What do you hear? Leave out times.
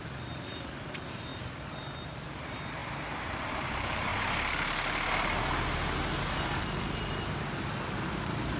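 Street traffic: vehicle engines running steadily.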